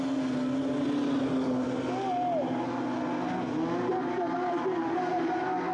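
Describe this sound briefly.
Modified sedan race-car engines racing close together, revving hard and easing off through the corners, so the engine note keeps rising and falling.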